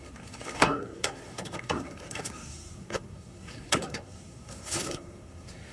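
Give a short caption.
Metal tongs clicking and scraping on a smoker's grate and crinkling aluminium foil while a rack of smoked spare ribs is lifted out of the foil onto the grate: a string of irregular clicks and short rustles.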